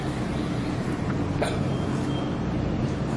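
Chalk drawing a long curved stroke on a chalkboard: a soft, even scratching over a low steady room hum, with a light tap about one and a half seconds in.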